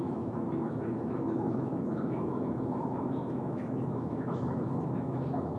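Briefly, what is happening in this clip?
Steady low rumbling drone with faint held low tones underneath, even in level throughout.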